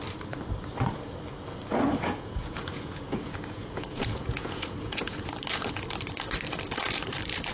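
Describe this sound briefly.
Plastic shrink-wrap torn off a trading-card blaster box and foil card packs crinkling and ripping open by hand: a long string of irregular crinkles and tears, with a few louder rips among them.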